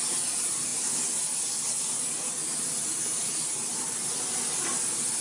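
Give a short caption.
Gas brazing torch flame hissing steadily while it heats the edge of a steel sugar-cane hammer for brazing on TufCote hardfacing.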